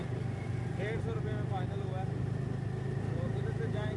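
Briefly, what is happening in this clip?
Motorcycle rickshaw engine running loudly and steadily, heard from on board, with voices over it. The first moment, before a cut, is street traffic.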